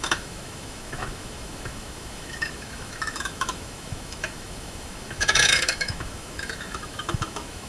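Bench-mounted lever shear cutting sheet metal in short strokes: a series of sharp clicks and snips, the loudest and longest a little before five and a half seconds in.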